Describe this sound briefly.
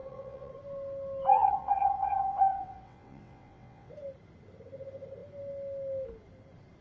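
Bangkok-strain zebra dove (perkutut) singing.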